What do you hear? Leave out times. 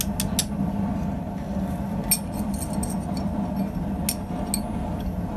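Sharp metallic clinks and taps of steel on steel as forged scissor halves and blacksmith tongs are handled on a steel bending jig. They come scattered.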